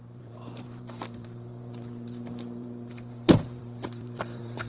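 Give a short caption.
Outdoor ambience of faint insects chirping in a regular pulse over a steady low hum.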